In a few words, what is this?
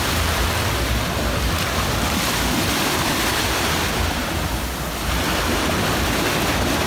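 ocean waves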